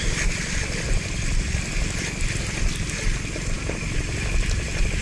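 Wind buffeting the microphone: a low, uneven rumble over a faint steady high background hum.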